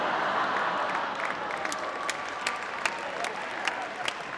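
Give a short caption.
A large audience applauding and laughing, the noise swelling at once and slowly thinning, with single claps standing out as it dies down.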